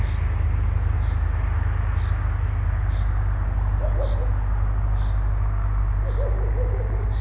Lazy afternoon 60 km from Warsaw. Tractor, church bells, birds...